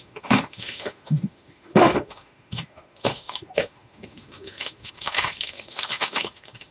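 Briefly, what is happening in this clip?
Foil trading-card pack crinkling and being torn open by hand, among rustles and a few sharp clicks of packs and the cardboard box insert being handled.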